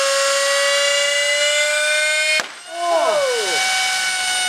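High-speed vacuum-cleaner motor spinning a CD, a loud whine with many overtones that climbs slowly in pitch as it is dialled up. About two and a half seconds in, a sharp crack as the CD shatters at its critical spin speed; the whine drops away and the motor runs on more quietly at a slowly falling pitch. Excited shouts follow the crack.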